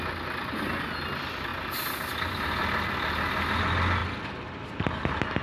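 Heavy vehicle engine running steadily, its low drone swelling between about one and a half and three and a half seconds in. A short hiss of air comes about one and a half seconds in, and a quick run of sharp clicks near the end.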